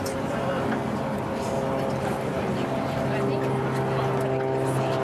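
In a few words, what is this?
motor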